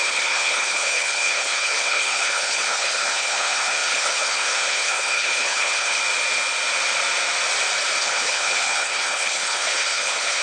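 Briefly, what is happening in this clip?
A robot-held high-speed router spindle milling a foam block: a steady, loud whine mixed with the hiss of the cutting.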